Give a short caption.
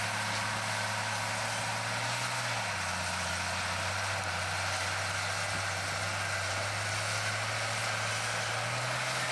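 Heavy diesel engine of road-construction machinery running steadily, with a low drone.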